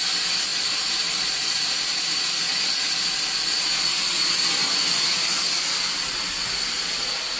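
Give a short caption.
Steady hissing whine from an EN57 electric train's onboard machinery while it stands with its doors open.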